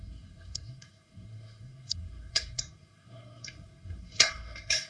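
Steel spoon clinking on a ceramic plate while pea curry is spooned out: a handful of light, irregularly spaced clicks, the sharpest about four and a half seconds in, over a faint low hum.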